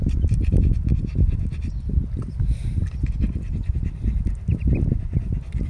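Ducklings pecking and dabbling at feed pellets in a plastic feeder tray: a rapid, irregular run of small clicks and scuffs in wood shavings, with a few faint peeps.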